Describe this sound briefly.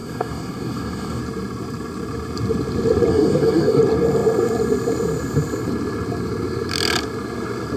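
Steady, muffled underwater rumble picked up through an underwater camera's housing.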